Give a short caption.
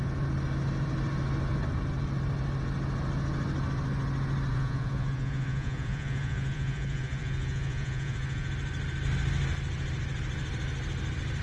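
Helicopter in flight heard from inside the cabin: the engine and rotor make a steady, loud drone with a strong low hum.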